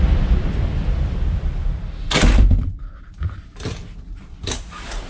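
Wind and sea noise coming through an open cruise-ship balcony sliding door is cut off about two seconds in, as the door is pulled shut with a loud thunk. A few faint knocks follow in the quiet cabin.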